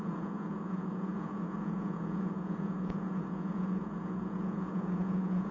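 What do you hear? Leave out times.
A loud, steady low hum under a hiss that runs without a break.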